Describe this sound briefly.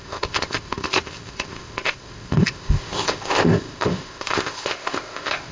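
Paper and plastic tool packaging being handled and pulled open: intermittent rustling and crinkling, with a few sharp clicks.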